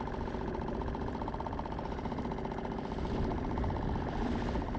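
Tohatsu 5 hp outboard motor running steadily at low trolling speed, driving a small skiff through choppy water.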